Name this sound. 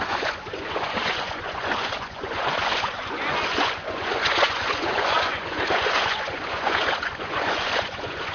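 wading footsteps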